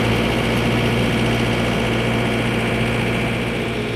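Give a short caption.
John Deere 5083E tractor's diesel engine running steadily while pulling a John Deere 459 round baler.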